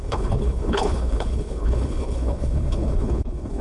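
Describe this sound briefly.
2001 Jeep Wrangler TJ driving, heard from inside the cabin: a steady low rumble of engine and tyres with scattered knocks and rattles. The Jeep moves from paved road onto a snowy dirt trail.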